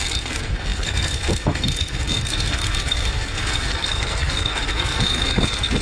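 Wheels of a dog-pulled dryland sled rig rolling fast over a dirt and dry-leaf trail: a steady low rumble with a thin, steady high whine.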